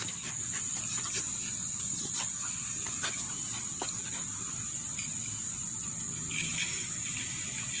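Cane Corso puppy tugging and mouthing a plush toy on grass: scattered short clicks, rattles and rustles, over a steady high-pitched tone and a low steady hum.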